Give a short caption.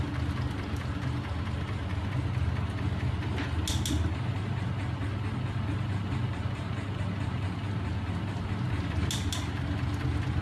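Homemade magnet-driven crankshaft rig, turned by a small 12 V electric motor, running steadily with a low hum.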